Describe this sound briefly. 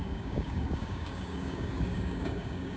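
Sumitomo SH210 hydraulic excavator working: its diesel engine and hydraulics drone steadily under load, with a humming tone that swells and dips as the arm moves. A few sharp knocks come from the bucket scraping rock and dirt and dumping it into a dump truck.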